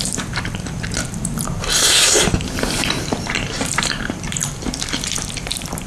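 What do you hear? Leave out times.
Close-miked chewing and mouth sounds of a person eating buttered instant noodles.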